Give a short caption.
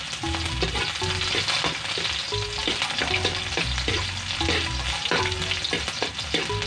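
Chopped takway (taro runners) sizzling as they hit a hot steel wok and fry, while a metal spatula stirs them, clicking and scraping against the pan many times.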